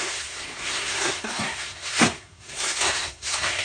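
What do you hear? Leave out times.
Tissue paper rustling and crinkling as a shoe is pulled out of its wrapping in a box, with a couple of sharper crackles later on.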